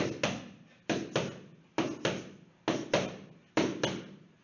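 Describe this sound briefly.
Boxing gloves smacking into punch mitts in quick left hook–right hook pairs.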